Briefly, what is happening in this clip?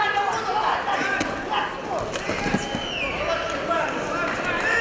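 Voices calling out across a wrestling arena during a freestyle bout.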